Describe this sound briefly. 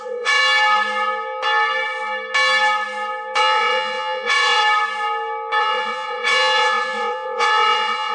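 A historic bronze church bell swinging and rung by its clapper, striking in a steady, regular rhythm. Its low hum carries on between the strokes.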